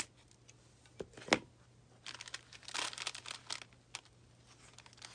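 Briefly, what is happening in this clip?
Hands working with craft supplies on a tabletop: scattered light taps and knocks.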